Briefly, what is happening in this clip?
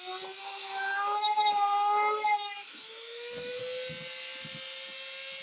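Dremel rotary tool with a cutting wheel whining as it cuts into the plastic dashboard.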